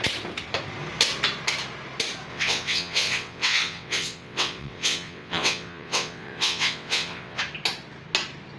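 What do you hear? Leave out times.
Small hand axe chopping repeatedly at the hard shell of a mature coconut held in the hand, cracking the shell away from the meat.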